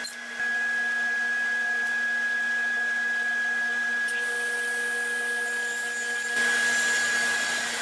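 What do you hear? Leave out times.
Table saw running with a steady whine while box-joint fingers are cut in a walnut board.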